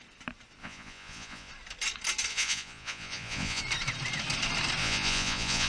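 Wooden roller coaster train cresting the lift hill: a few clicks and rattles, then a low rumble and wind noise building steadily as the train picks up speed into the first drop.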